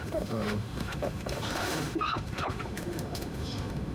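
A dog begging for a bite of fruit, making short snuffling sounds and a couple of quick high whines a little past halfway.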